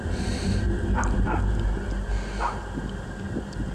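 Low rumble of wind on the microphone, with a few short faint barks of a distant dog a little over a second in and again near the middle.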